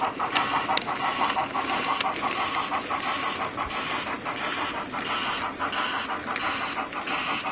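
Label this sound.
model train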